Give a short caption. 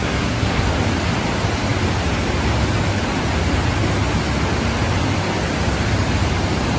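Waterfall cascading over rocks: a steady, dense rush of falling water, heaviest in the low end.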